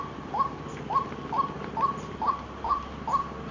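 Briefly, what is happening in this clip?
White-breasted waterhen calling.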